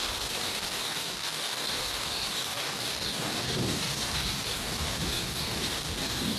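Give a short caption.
Hailstorm with heavy rain: a steady hiss of rain and hail falling.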